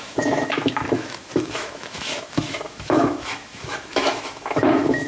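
Chopped garlic pieces dropped by hand into a glass jar, with scattered light taps, and fingers brushing leftover pieces across a wooden cutting board.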